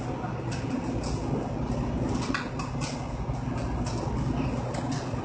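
Steady low rumble of a commercial kitchen's extractor hood running, with a few light clicks and clinks of utensils at the counter.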